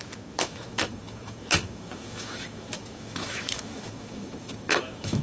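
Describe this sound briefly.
A stack of Panini Prizm chromium trading cards being flipped through by hand: soft sliding and rustling of card on card, with a handful of sharp clicks as cards snap against the stack.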